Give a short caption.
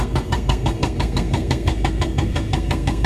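Hydraulic breaker on a Hidromek 220 excavator hammering stone.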